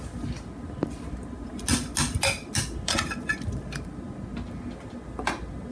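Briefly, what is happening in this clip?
Sharp clicks and taps of a metal fork and knife against a glass bowl and a foil-lined metal baking pan as sauce-coated chicken pieces are moved between them.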